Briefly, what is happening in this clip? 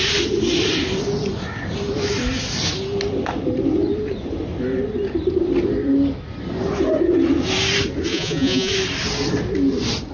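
Pigeons cooing over and over in short, low warbling calls. Between them come rustling bursts of hands raking wet grain across a cloth sheet.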